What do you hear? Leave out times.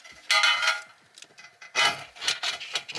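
Hands working among air suspension parts around a chrome air tank and compressors: irregular clicking, clinking and scraping.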